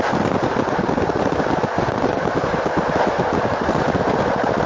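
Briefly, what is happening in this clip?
Passenger train coach running at speed, heard from inside: a steady rumble of wheels on rails with a dense, rattling clatter.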